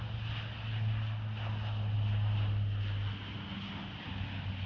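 C-130 Hercules four-engine turboprop taking off: a steady low propeller drone with a hiss above it, loudest from about a second in and easing a little after about three seconds as the aircraft climbs away.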